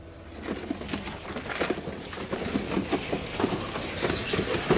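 Loose rock clattering and cracking: a dense, irregular run of knocks starting about half a second in.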